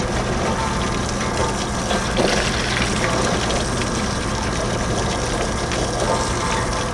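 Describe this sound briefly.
Water from a garden hose spraying and splashing steadily onto an outdoor air-conditioning condenser unit to cool its compressor, which the technician thinks has overheated and shut off on its internal overload. A steady low hum runs underneath.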